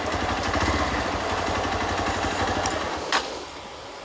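Hero Xpulse single-cylinder motorcycle engine idling with a steady low pulse. About three seconds in there is a click and the engine sound drops away.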